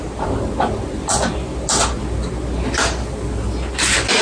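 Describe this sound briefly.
A few light knocks.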